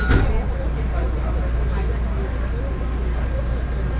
MRT stations, from Zhongxiao XinshengSony to Guting, PCM D50 + Soundman OKM II
台北市 (Taipei City), 中華民國